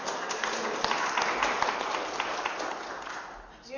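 A congregation applauding, a thick patter of many hands clapping that dies away near the end.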